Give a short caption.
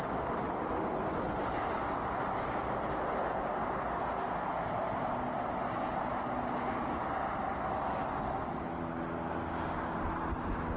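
Traffic on a dual carriageway: heavy trucks and cars passing with continuous tyre and road noise that swells and eases as vehicles go by, and the low hum of truck engines.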